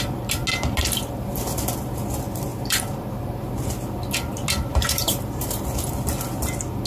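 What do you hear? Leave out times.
Northern hawk owl bathing in a shallow enamel dish of water.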